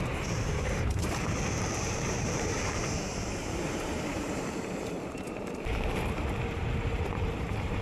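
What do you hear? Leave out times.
Wind buffeting the camera microphone, with tyre noise, as a mountain bike rolls quickly downhill on a paved road.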